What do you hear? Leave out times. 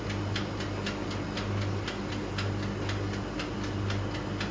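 Steady, even mechanical ticking like a clock's, over a low electrical hum.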